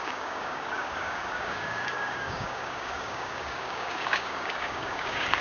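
Distant HDX T9.8 two-stroke outboard motor droning faintly under a steady background hiss, with two short sharp ticks near the end.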